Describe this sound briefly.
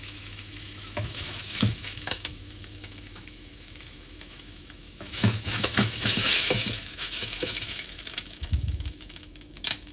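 Fish fillets sizzling on a hot oiled griddle pan, with short scrapes and taps of a spatula as they are lifted off onto a plate.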